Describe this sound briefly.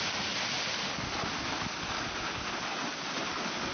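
Waterfalls pouring, a steady rush of falling water heard from one fall after another.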